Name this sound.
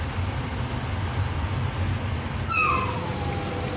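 cat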